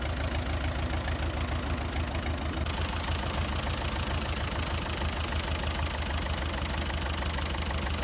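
Fiat tractor's freshly overhauled diesel engine idling steadily, with an even knock of its firing strokes. The note grows a little louder and brighter about two and a half seconds in and eases back near the end.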